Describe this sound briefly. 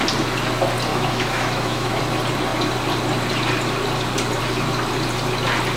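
Reef aquarium's water circulation running: a steady trickling, splashing water noise over a low pump hum, with a few faint drips.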